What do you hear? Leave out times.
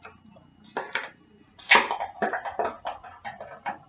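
A metal spoon stirring a thick cream in a plastic jar, with irregular scrapes and clicks against the sides.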